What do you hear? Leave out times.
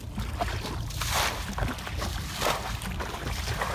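A plastic bucket scooping and flinging muddy water while bailing a shallow flooded hollow.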